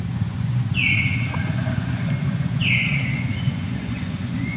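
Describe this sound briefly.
A bird calling.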